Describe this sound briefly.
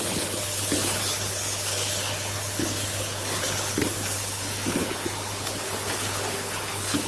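Automatic syringe assembly machine running: a steady hum and hiss with irregular clicks and knocks from its mechanism.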